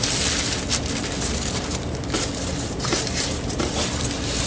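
Plastic packaging crinkling and rustling as hands rummage through a shipping box and lift out a plastic bag, with irregular crackles.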